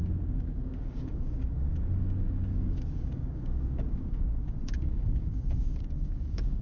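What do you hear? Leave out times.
A car being driven: a steady low rumble of engine and road noise.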